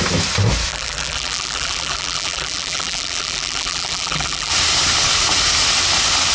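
Floured pieces of cod frying in hot oil in a wok: a steady sizzle that grows louder and fuller about a second in. A couple of short low knocks come near the start.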